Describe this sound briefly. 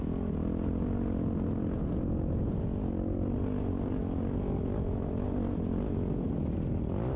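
Dirt bike engine running under the rider, its revs rising and falling as it is throttled up and down along a trail.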